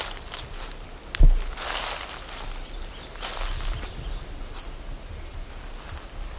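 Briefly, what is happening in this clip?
Footsteps through dry leaf litter, with brush rustling as it is pushed past, in an uneven walking rhythm.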